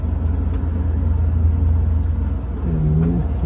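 A steady low mechanical hum, like a heater or motor running in the room. Near the end a short wordless voice sound comes twice, like someone humming.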